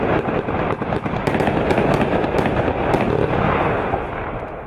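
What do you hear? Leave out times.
Bangtastic 144-shot compound firework cake firing: a rapid, continuous run of launches and bursts with dense crackling pops.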